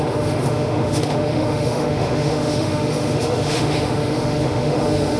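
Steady machine hum with a couple of steady tones running through it, and faint scattered light ticks above it.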